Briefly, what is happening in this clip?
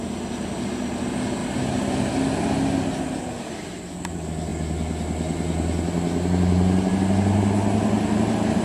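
Scania R580 truck's V8 diesel engine running under load with a steady deep note.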